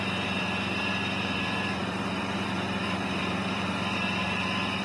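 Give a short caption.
Fire truck engine running at a steady pitch, a constant low drone with no change in speed.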